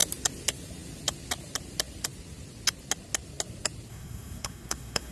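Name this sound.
water tapping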